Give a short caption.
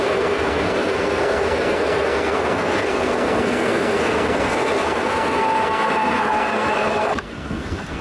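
PKP Intercity ED161 (PESA Dart) electric multiple unit passing close alongside the platform.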